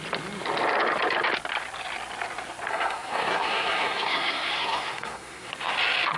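Handling noise on lake ice: irregular scraping and crackling with a few sharp knocks, as planks and poles are moved and people walk on the ice. It is loudest about half a second in and again near the end.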